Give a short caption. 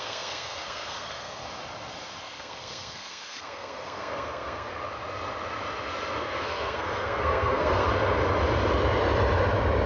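Rolls-Royce RB211 turbofans of a Boeing 757-200 running at low thrust with a steady whine.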